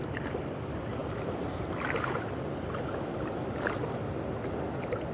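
Steady wash of wind and sea water around a small fishing boat, with a faint thin high whine under it and a couple of soft taps about two and four seconds in.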